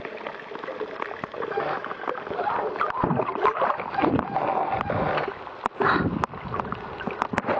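Water sloshing and gurgling around a swimmer's camera held at the surface, with a few sharp clicks in the second half.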